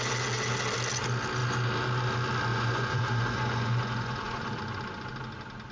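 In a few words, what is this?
drill press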